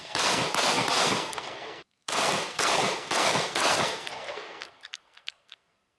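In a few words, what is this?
pistol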